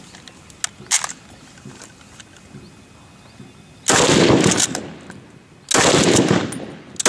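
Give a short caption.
.303 Lee-Enfield bolt-action rifle fired rapidly.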